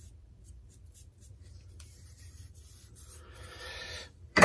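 Gloved fingertip rubbing anti-seize compound onto the threads of an upper receiver: faint scratchy rubbing that grows louder about two and a half seconds in. A single sharp knock comes just before the end.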